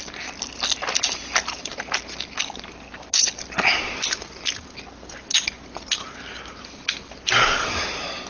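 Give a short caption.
Close-miked eating of Chapagetti black-bean instant noodles.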